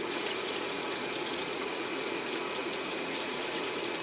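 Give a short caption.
Steady whooshing noise of a working street-food kitchen, with a faint high whine held throughout and a few light clicks.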